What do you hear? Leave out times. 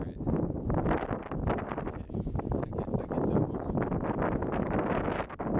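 Wind buffeting the microphone of a handheld camera.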